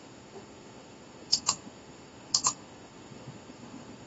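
Two computer mouse clicks about a second apart, each heard as two quick ticks, against near silence.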